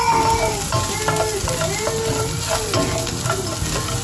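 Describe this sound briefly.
Meat, cashews and onion sizzling in a ridged nonstick grill pan while a plastic spatula stirs them, with clicks of the spatula and a string of short squeaks as it scrapes across the pan.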